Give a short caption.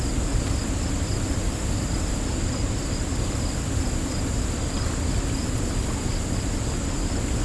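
Steady rushing rumble of water flowing out of a dam spillway, with insects trilling steadily and high in the background.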